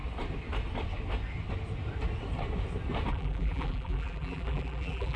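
Passenger train running, heard from a coach window: a steady low rumble under irregular sharp clacks of the wheels over the rail joints.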